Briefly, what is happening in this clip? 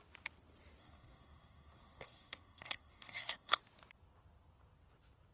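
Handling noise close to the microphone: a run of sharp clicks and short rustles.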